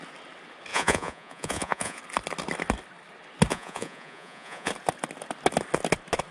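Footsteps crunching in crusted snow: irregular crackly crunches, several half a second in places, with short pauses between.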